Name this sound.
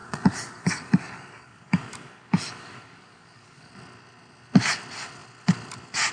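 clicks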